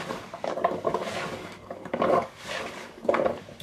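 Chopped sweet potato, red potato, carrot and onion chunks tossed by hand in a plastic mixing bowl to coat them with oil, clattering and rustling against the bowl in a series of short swishes.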